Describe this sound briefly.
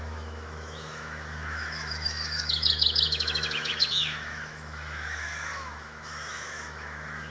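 Low steady drone of an approaching Irish Rail 201 class diesel-electric locomotive's engine.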